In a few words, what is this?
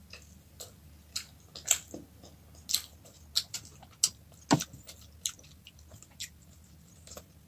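chewing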